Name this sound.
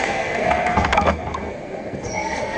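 ball bounce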